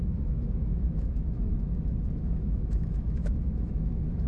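Steady low rumble inside an Airbus A320's cabin as it taxis: the engines at low taxi power and the wheels rolling over the taxiway. A couple of faint clicks come about three seconds in.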